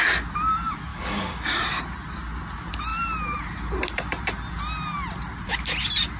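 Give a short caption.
A mother cat and her kitten meowing.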